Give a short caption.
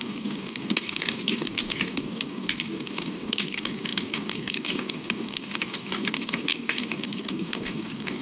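Dense, irregular crackling and crinkling over a low, steady hiss, with no pause or change.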